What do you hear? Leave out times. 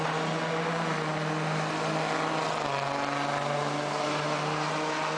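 Two diesel pickup trucks, one a 2008 Ford F-250, accelerating hard down a drag strip with engines running at high revs.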